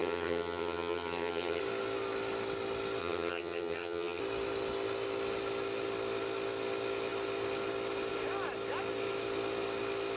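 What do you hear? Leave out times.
Air compressor running steadily, with compressed air hissing through a coiled hose into a large inflatable pool float as it fills.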